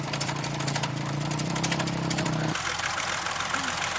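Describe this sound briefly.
Old crawler bulldozer engine running with a dense, rapid clatter.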